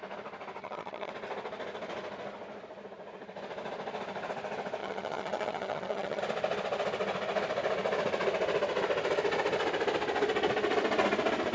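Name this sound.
steam train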